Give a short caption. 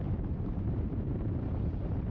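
Steady wind rush on the microphone over the low, even road and engine noise of a vehicle driving along.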